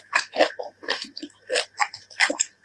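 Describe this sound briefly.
Close-miked crunchy bites and chewing of crisp raw fruit, many crunches in quick, uneven succession with a few short pauses.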